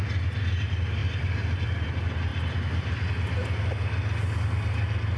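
Steady low rumble of Conrail diesel locomotives getting under way.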